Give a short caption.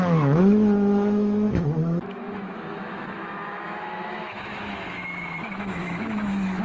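Škoda Fabia rally car's turbocharged 1.6-litre four-cylinder engine revving hard, pitch climbing and dropping again and again through gear changes and lifts, with tyres squealing through the hairpins. The sound comes in several passes joined by abrupt cuts.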